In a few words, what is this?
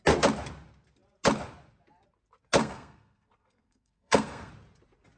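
gunshot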